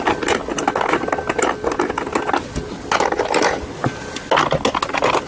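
Small hardware being handled by hand: irregular light clicks and rustling in short clusters as washers and bolts are picked up and fitted.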